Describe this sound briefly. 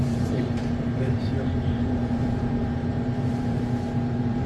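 Refrigerated display coolers humming steadily with a low tone.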